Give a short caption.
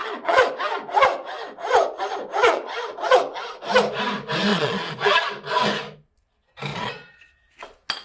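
A small hand tool scraping and rasping on hardwood in repeated strokes.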